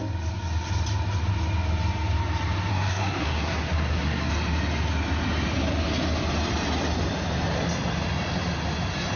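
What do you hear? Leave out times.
Two FEC GE ES44C4 diesel locomotives approach with a low engine rumble that grows louder, and sound the horn for the grade crossing in the long, long, short, long pattern.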